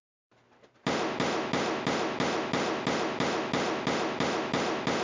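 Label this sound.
knocking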